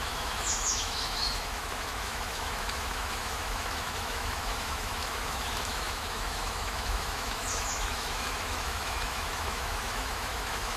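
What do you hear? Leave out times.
Steady rain falling in an even hiss over a low rumble.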